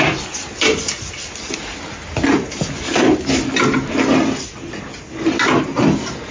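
Scattered quiet clicks and knocks of a kitchen knife and hands working raw meat over a steel bowl, the sharpest knock about a third of half a second in.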